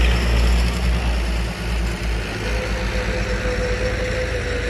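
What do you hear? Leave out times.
Diesel engines of a dump truck and a small crawler bulldozer running steadily.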